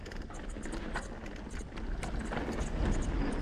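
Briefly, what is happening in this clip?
Santa Cruz V10 downhill mountain bike on a fast trail descent: a steady rush of wind noise and tyre roar on dirt, with scattered knocks and rattles over bumps.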